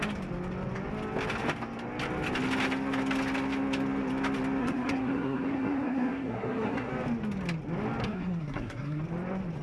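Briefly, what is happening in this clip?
Honda Civic VTi 1.6 rally car's 1.6-litre VTEC four-cylinder engine, heard from inside the cabin at full speed on a gravel stage.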